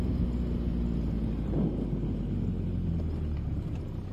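Vehicle engine running steadily, heard from on board as a low hum with a rumble, easing off a little near the end.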